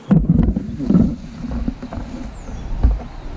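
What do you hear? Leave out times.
Wind buffeting the camera's microphone.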